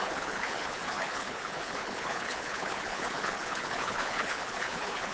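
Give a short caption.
Steady rain falling: an even hiss with a fine patter of individual drops, unchanging throughout.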